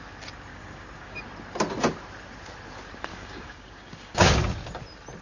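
Pickup truck's door handled as the occupants climb out, then slammed shut with a loud thump near the end, over a steady outdoor background.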